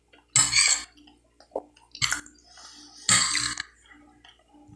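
A metal spoon scraping and clinking on a glass plate while food is scooped up, in three short, sharp bursts.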